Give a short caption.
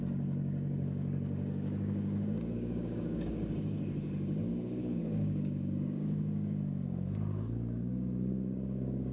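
A car engine running steadily at idle, with several short revs.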